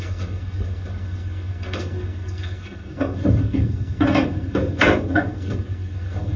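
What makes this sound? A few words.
metal plate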